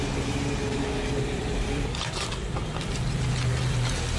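A steady low background hum. From about one and a half seconds in, a string of light clicks and taps as small plastic LED lights are handled on a rubber mat.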